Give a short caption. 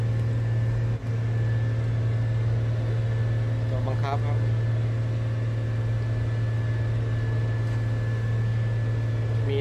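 JCB Fastrac 3230 tractor's diesel engine running at a steady working speed, heard from inside the cab as it drives a rotary tiller through the soil: an even low drone with a faint steady high whine.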